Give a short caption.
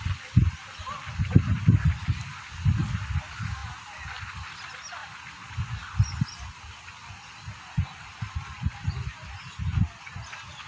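Wind buffeting the phone microphone.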